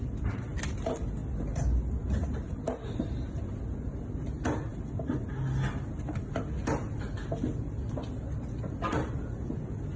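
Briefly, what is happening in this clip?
Butcher's knife cutting raw chicken legs and knocking against the cutting board.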